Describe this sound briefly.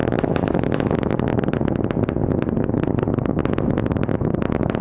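Falcon 9 rocket's nine Merlin engines heard from afar at launch: a loud, deep rumble with dense crackle.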